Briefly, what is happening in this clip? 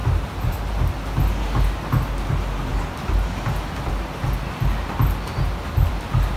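Footfalls of a person running on the spot: a quick, even rhythm of low thuds that keeps up without a break.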